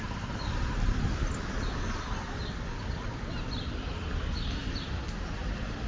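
Outdoor street ambience: a steady low rumble of city traffic, with a small bird chirping briefly several times.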